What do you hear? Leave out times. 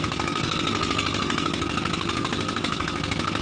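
Petter 23 hp diesel engine running steadily under load, belt-driving a water pump, with a fast even exhaust beat.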